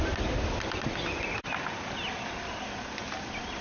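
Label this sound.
vehicle engine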